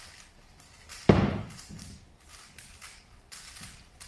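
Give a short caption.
Scattered taps and knocks.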